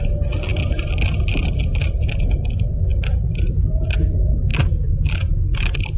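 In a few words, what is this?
car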